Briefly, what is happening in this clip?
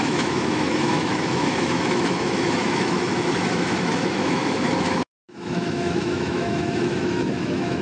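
Kubota DC-105X combine harvester running steadily while cutting rice: diesel engine together with the clatter of the header and threshing works.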